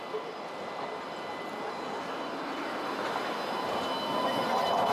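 Alstom Citadis 305 tram running past close by on its rails: a steady rolling rumble with a thin, steady whine, growing louder as it comes alongside.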